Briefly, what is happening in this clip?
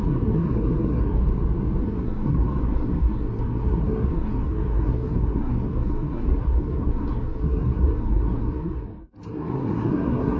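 Steady rumble and hum inside the cabin of a Boeing 737 MAX 8 on the ground before takeoff.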